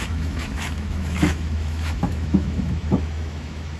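Split firewood logs being set onto a stack: a handful of light, irregular wooden knocks and clicks over a steady low hum.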